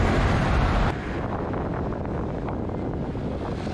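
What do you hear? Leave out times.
Motorcycle riding through city traffic: wind buffeting the microphone over engine and road noise.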